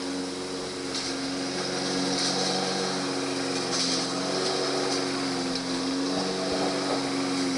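A motor hums steadily, its pitch wavering slightly, with a few faint clicks of a screwdriver working on a metal door lock in the first half.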